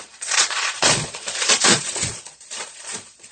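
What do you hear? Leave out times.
Plastic bags crinkling and rustling in irregular bursts as packed groceries are handled in a styrofoam shipping box.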